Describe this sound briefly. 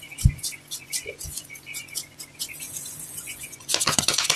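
Hands rolling raw minced-beef köfte mixture into a ball in a glass bowl.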